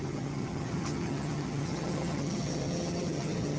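Steady low rumble of the hydraulic forming press and shop machinery running. A sharp metal clack comes just after the start and another about a second in, and a faint whine comes in about one and a half seconds in.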